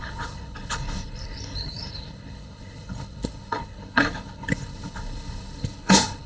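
Plastic dust filter and slatted vent cover of a compact projector handled in gloved hands and fitted onto its side vent: light scratching and rubbing of plastic with a few soft clicks, then one sharp click near the end as the cover snaps into place.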